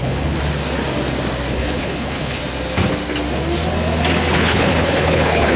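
Cat 289D compact track loader's diesel engine running as the machine drives and turns, its pitch rising and falling with the throttle. There is a sharp clank about two and a half seconds in.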